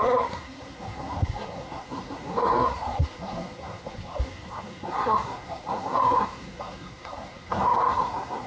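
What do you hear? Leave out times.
Close-up eating sounds: a mouthful of rice and egg curry being chewed, with soft low clicks and thuds.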